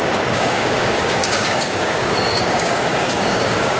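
Steady roaring noise of a gas-fired glassblowing glory hole furnace and studio blowers, with a few faint short high pings.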